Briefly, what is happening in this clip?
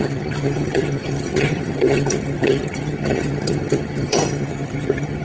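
A spatula stirring carrots and chorizo in shallow broth in a nonstick electric multi-cooker pot: wet stirring with irregular knocks and scrapes against the pot.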